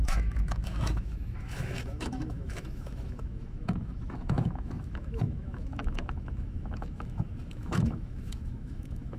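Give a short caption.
CCS1 (DC Combo) charging plug and Tesla CCS1 adapter being handled, giving a series of sharp plastic clicks and knocks as they are fitted together and pushed into a Tesla's charge port.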